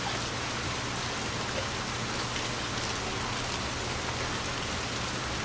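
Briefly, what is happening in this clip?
Steady rain falling, a dense even hiss of drops.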